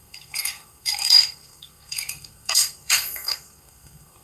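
Adjustable wrench clinking and scraping against a steel hex nut and bracket while the nut is tightened. A handful of short metal clicks, the sharpest about a second in.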